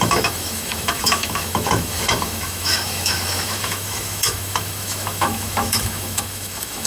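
Small plastic clicks, ticks and rubbing as gloved hands seat a UV lamp's plug in the end of a stainless UV disinfection chamber and twist its connector cap on. One sharp click about four seconds in is the loudest, over a faint steady low hum.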